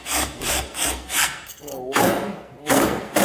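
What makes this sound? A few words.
cordless driver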